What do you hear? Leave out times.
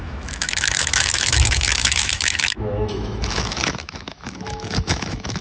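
Metallic foil gift bag crinkling and rustling as it is handled and opened.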